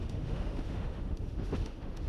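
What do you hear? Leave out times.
Mountain bike riding fast down a dirt trail: steady wind on the microphone and tyre rumble, with frequent small clicks and knocks from the bike rattling over bumps.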